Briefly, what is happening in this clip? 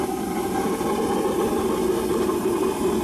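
Waste oil burner (a converted home heating oil burner burning used motor oil) running steadily at full burn, a dense even rushing hum.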